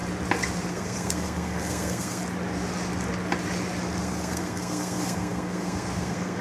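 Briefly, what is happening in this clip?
Hand squeezing and mixing a damp chopped-coriander and gram-flour mixture in a stainless steel bowl: a soft, rustling squish with a few faint clicks, over a steady low hum.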